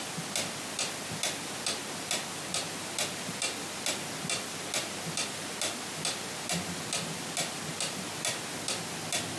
Cuckoo-clock
The ticking and striking of the cuckoo clock.
bird, clock, cuckoo, mechanical, recorder